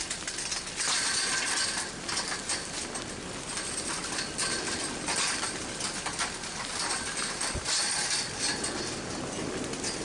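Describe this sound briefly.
A'a lava flow advancing.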